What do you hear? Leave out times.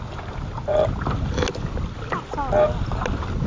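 Small waves lapping against the hull of a small fishing boat as it rocks.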